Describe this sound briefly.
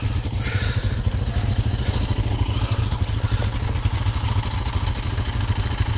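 An ATV engine running steadily close by, its exhaust a rapid, even low pulse with no change in revs.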